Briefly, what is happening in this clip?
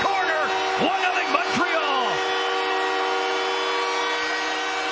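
Arena crowd cheering a goal.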